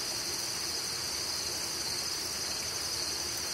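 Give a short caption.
A steady chorus of crickets trilling, high-pitched and unbroken.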